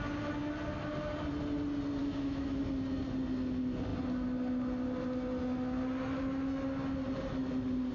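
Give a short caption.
Kawasaki ZX6R's 636 cc inline-four running at high revs through an aftermarket exhaust.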